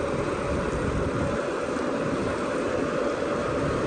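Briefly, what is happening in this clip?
Combine harvester engine running steadily as the tracked machine is driven up loading ramps onto a trailer.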